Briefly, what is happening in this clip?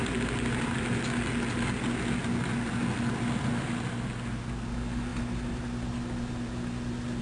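HO scale model freight train running on its track: small wheels clicking over the rail joints over a steady hum.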